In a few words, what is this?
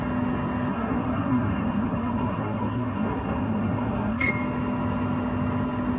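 coordinate measuring machine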